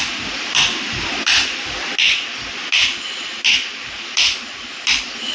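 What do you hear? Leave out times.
Bare feet stamping on a tiled floor in a steady beat of Indian classical dance footwork.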